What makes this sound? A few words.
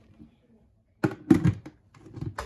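bucket lid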